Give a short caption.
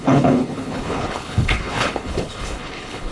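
Clicks and knocks of a SATA cable being unplugged and pulled free inside a steel desktop PC case.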